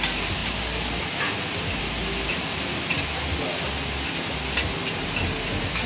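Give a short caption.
Hiroshima-style okonomiyaki sizzling steadily on a flat steel teppan griddle. Metal spatulas make frequent sharp clicks and scrapes against the griddle as the cook presses and shifts the pancakes.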